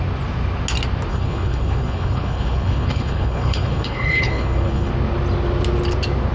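A wrench clinking against the steel bolts of a pipe facing machine's tool holder as they are tightened: one sharp metal click about a second in and a few lighter clicks later, over a steady low hum. A brief faint high tone sounds a little after the middle.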